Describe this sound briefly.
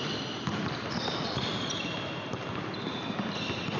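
A basketball being dribbled on a hardwood gym floor, with the short high squeaks of sneakers on the court throughout, and voices in the background.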